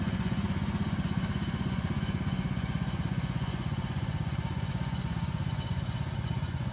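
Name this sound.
sawmill engine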